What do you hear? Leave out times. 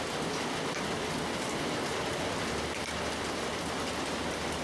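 Steady rain falling.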